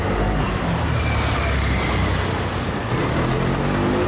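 Motor vehicle engine running close by amid steady city street traffic noise.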